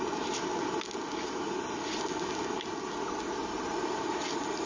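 LPG gas burner running steadily under a steel griddle, with a few sharp crackles from the hot oil being brushed and poured onto it.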